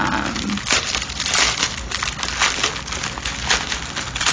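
Plastic packaging of a diamond painting kit being handled and rustled, with irregular sharp crackles.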